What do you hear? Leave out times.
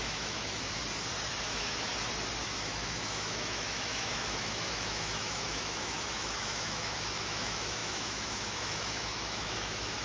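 Pressure-washer wand spraying water into the pile of a soapy wool rug: a steady, even hiss of water spray, with a faint low hum underneath.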